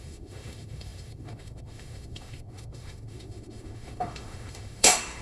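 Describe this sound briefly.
A spoon stirring curry chicken in a stainless steel pan, the wet food shifting with scattered clicks of the spoon against the pan over a steady low rumble.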